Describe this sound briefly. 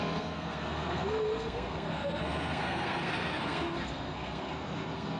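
Scania L94UB single-decker bus heard from inside the saloon while on the move: its rear-mounted diesel engine running steadily.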